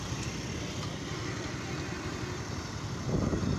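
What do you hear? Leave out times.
Motorcycle riding in city traffic: its engine running and wind rushing over the microphone.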